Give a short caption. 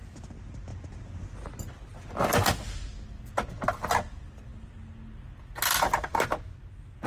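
Plastic clicks and clacks of a pull-out dashboard cupholder tray being opened, its cup holder worked and the tray pushed shut. The clicks come in five short, sharp clusters.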